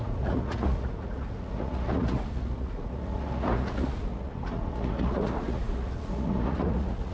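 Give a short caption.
Small boat's motor running steadily under wind and water noise.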